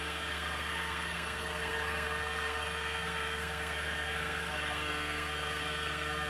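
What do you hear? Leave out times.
Benchtop CNC milling machine running a program.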